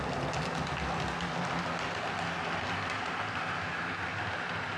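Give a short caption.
H0-scale model SU46 diesel locomotive running along the layout track with a coach: a steady low hum, with many small clicks as the wheels cross the rail joints.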